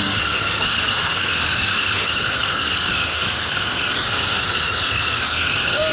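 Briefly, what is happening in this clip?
Steady insect chorus, a dense even buzzing that does not change.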